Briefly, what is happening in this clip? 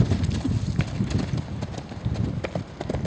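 Hoofbeats of an Irish Draught cross Thoroughbred horse landing over a cross-country log fence and cantering on over grass, growing fainter as the horse moves away.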